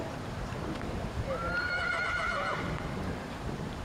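A horse whinnying once: a quavering call of just over a second that opens on a rising note. It sounds over a steady low rumble.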